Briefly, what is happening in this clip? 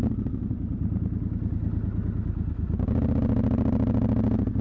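Triumph Scrambler 1200 XC's 1200 cc parallel-twin engine heard from the rider's seat at low speed in traffic. It picks up in four short throttle openings, each rising and dropping back.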